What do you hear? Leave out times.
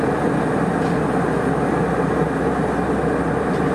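Steady cabin noise of an Airbus A320 airliner in flight: an even rush of airflow and engine noise over a deep rumble.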